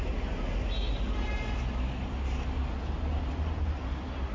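Outdoor city ambience: a steady low rumble of road traffic, with a brief higher sound about half a second in.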